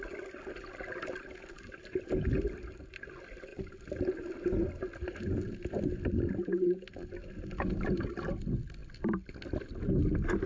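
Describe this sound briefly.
Muffled underwater sound from a submerged camera: irregular surges of moving water and scattered knocks, over a steady faint hum.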